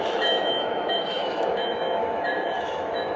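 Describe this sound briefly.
O gauge model train, a Lionel Vision Line GG1 electric locomotive with passenger cars, rolling past on the track in a steady rumble of wheels that slowly grows quieter.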